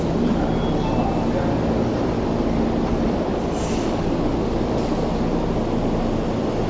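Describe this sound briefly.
Electric subway train at an underground platform, running steadily before departure.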